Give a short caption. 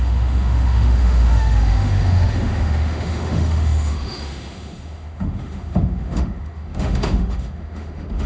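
CNG Peterbilt 520 garbage truck drives up and slows, its engine rumbling loudly with a thin whine that falls in pitch.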